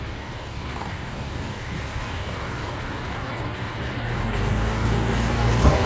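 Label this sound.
pickup truck engine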